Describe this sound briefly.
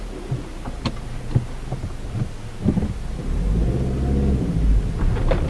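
Cabin sound of a Hyundai Tucson JM with the 2.0 petrol four-cylinder, driving on a rough dirt road.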